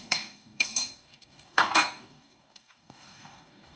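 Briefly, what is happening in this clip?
A utensil clinking and scraping against a metal mixing bowl while beaten eggs are stirred into soaked bread.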